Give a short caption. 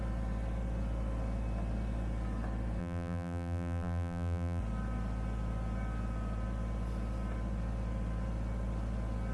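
Kubota BX25D sub-compact tractor's three-cylinder diesel engine running steadily at an even speed while the tractor pushes snow with a loader-mounted plow blade.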